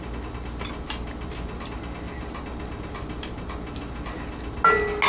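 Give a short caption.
Kitchen utensil handling: faint light ticks.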